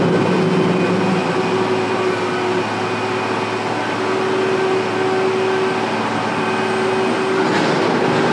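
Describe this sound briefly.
Truck engine and hydraulic hoist running with a steady whine as a tipping container is raised to dump its load and lowered again.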